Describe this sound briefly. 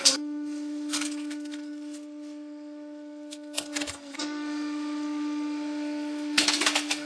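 A 150-ton hydraulic press's pump running with a steady pitched hum, broken several times by loud sharp cracks and pops as objects give way under the ram.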